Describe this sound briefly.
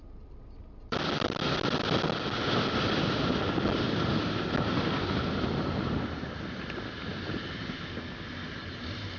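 Vehicle interior driving noise picked up by a dashcam: a steady low rumble of engine and road.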